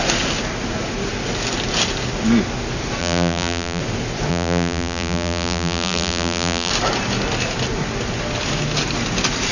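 Paper nugget bags and tray wrappers crinkling and rustling in short, scattered bursts as they are handled, over a faint low hum.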